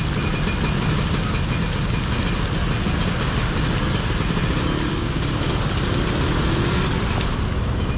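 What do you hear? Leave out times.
Steady riding noise from a motorbike in city traffic in the rain: engine and tyre hiss on the wet road with surrounding vehicles.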